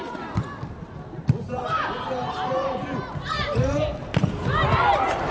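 A volleyball being struck in an indoor arena: a few sharp ball contacts, the loudest about four seconds in, over crowd noise and shouting voices.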